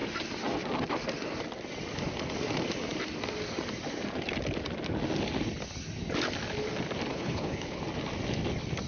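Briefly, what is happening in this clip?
Mountain bike riding down dirt singletrack: tyres rolling over dirt and roots, the bike rattling and clicking over bumps, with wind rushing on the microphone.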